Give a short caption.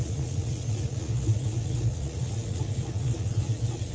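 Air compressor running with a steady low hum while an Iwata airbrush sprays paint in two long hissing passes.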